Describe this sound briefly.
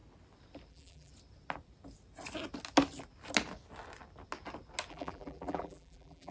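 A cat scrabbling and pouncing at a wand toy on and around a corrugated cardboard scratcher, its claws scraping and crackling on the cardboard.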